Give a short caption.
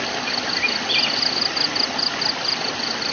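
Shallow stream water running steadily.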